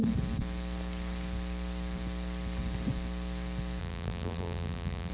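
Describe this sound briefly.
Steady electrical mains hum in the audio feed, the sign of faulty recording equipment, with a few brief knocks.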